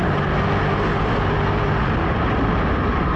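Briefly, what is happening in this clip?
Big-block dirt modified race car engine running hard at racing speed, heard from on board, its note rising and falling as it goes through the corners.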